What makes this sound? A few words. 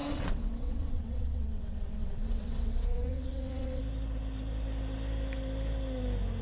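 car engine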